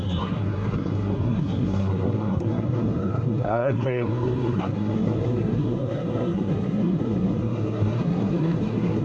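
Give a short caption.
Steady running noise of a motor scooter being ridden at a moderate speed among other motorcycles in traffic, engine and road noise together.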